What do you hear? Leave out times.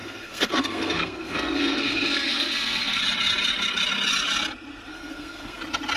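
Half-inch spindle gouge cutting a spinning resin-and-grapevine bottle-stopper blank on a lathe, riding the bevel for a smooth cut and throwing long resin ribbons. A steady scraping hiss runs over the lathe's running hum, broken by a few short gaps where the tool comes off the work.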